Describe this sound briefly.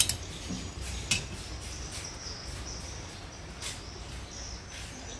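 Metal ratchet tie-down buckle clicking a few separate times as it is handled and its handle opened, over a steady low hum.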